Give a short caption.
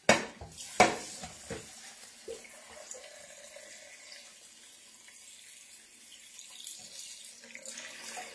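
Water running and splashing in a kitchen sink as vegetables are washed.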